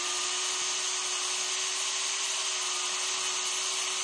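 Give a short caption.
Electric chainsaw running with a steady high whine while cutting through a log.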